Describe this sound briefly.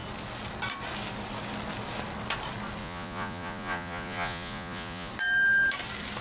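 Egg-and-pizza toast patties frying on a flat-top griddle, sizzling steadily, while a metal spatula scrapes and taps the griddle as it turns them.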